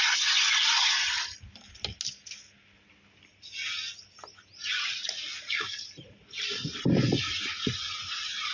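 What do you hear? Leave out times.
Hand milking of a Murrah buffalo.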